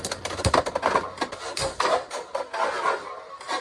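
Beyblade X spinning tops battling in a plastic stadium: rapid sharp clacks of repeated collisions with scraping and rattling between them, thinning out toward the end as one top is knocked into the extreme zone.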